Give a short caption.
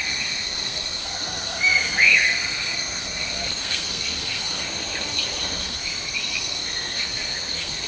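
Outdoor ambience of insects and birds: a steady high insect drone with scattered bird chirps and calls throughout.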